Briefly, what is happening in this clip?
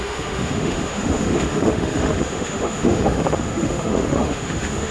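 Kubota M6040 tractor's diesel engine running steadily under load while pulling a disc plow through wet paddy mud.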